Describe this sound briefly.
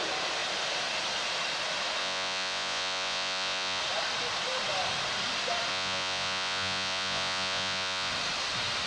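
Steady, loud hiss of steam venting from three geared steam locomotives (Shay and Heisler types) as they start off side by side.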